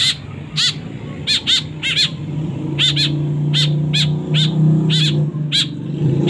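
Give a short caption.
White-breasted woodswallow chicks calling over and over with short, harsh begging squawks in quick bursts.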